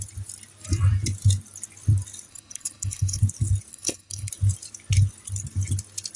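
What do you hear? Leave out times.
Wood-fire embers crackling faintly under a smouldering ankle boot, in sparse sharp pops and clicks.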